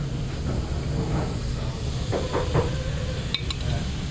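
Sauce simmering with a steady hiss in a stainless pan over a portable butane burner, as salmon fillets are laid into it with metal tongs; one sharp metal click of the tongs about three seconds in.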